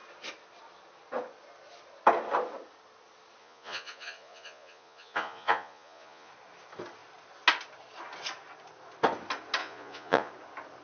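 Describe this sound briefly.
Household objects being handled: scattered knocks, clicks and rubbing, coming in several short flurries.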